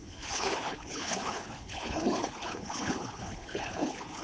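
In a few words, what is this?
kayak paddle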